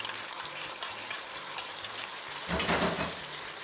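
Herring, fried onion and carrot sizzling in a frying pan under freshly poured sour-cream sauce: a steady crackling hiss with small pops, and a brief louder rush of noise about three seconds in.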